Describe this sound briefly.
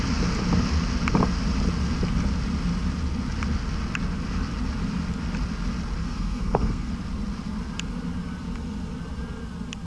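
A car driving on a wet road, heard from inside the cabin: steady road and engine noise with a few light ticks.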